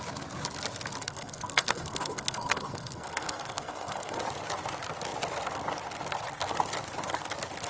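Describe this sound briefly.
Plastic wheels of a Big Wheel toy tricycle rolling and crunching over gravel, with scattered clicks of stones against the wheels.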